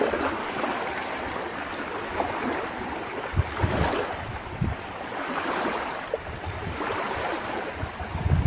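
Small waves lapping on a sandy lake shore, with wind buffeting the microphone in gusts about three and a half seconds in and again near the end.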